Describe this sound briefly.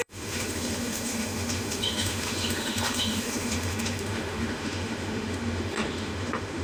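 Chicken pieces and onion frying in a nonstick pan, with a steady sizzle.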